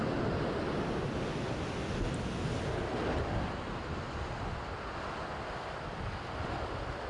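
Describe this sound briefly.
Ocean surf breaking and washing over lava rocks, swelling and easing with each wave, with wind rumbling on the microphone.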